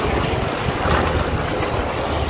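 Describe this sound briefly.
Lada Niva Legend's 1.7-litre four-cylinder engine pulling slowly in low range with the centre differential locked, on a wet, muddy dirt track, under a steady rushing noise from the tyres and the open window.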